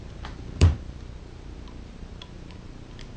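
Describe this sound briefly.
Small metal clicks and knocks of a screwdriver working on a Tecumseh small-engine carburetor.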